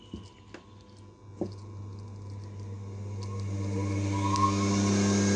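A few sharp clicks as the capacitor leads are reconnected, then a five-wire washing machine motor spinning up on its spin winding: a hum and whine rising over about three seconds and settling into a steady high-speed run. With the capacitor lead now on the right pole, the motor reaches its spin speed.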